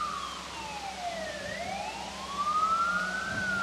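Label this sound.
fire engine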